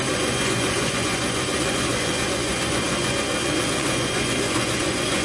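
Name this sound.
electric drill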